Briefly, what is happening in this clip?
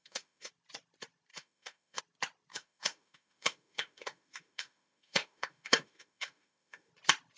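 A tarot deck being shuffled by hand.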